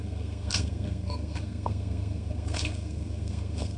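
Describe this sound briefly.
Close-up chewing and biting as grilled lamb chops are eaten off the bone by hand, with many short mouth clicks and smacks at irregular intervals. A steady low hum runs underneath.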